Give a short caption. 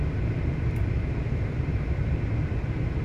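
2015 Mercedes-Benz S550's M278 twin-turbo V8 idling, a steady low rumble. The mechanic says he can feel a misfire in it.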